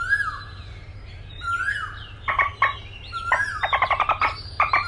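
High, bird-like animal calls: a few short rising chirps at first, then fast chattering runs of calls from about halfway through, most continuous near the end.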